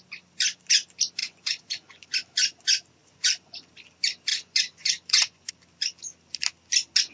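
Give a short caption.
Baby parrot chicks peeping.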